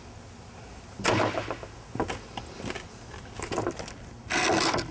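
A sharp knock about a second in, a couple of light clicks, then a longer scraping clatter near the end: a wooden board being handled and laid on concrete pavers.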